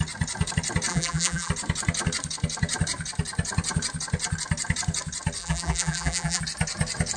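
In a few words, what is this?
hot-bulb engine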